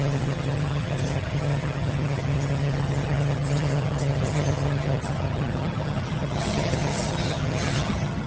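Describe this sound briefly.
Scania R 144 G's 14-litre V8 diesel idling steadily.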